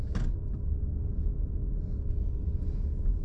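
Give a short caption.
Cabin sound of a 2020 Chrysler Pacifica Hybrid on the move: a steady low road rumble with the hybrid's electric drive motor whining, its pitch gliding up and down as the van speeds up and slows. Occasional sharp clicks and spells of hiss come through.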